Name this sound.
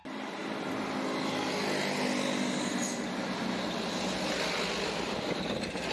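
truck engine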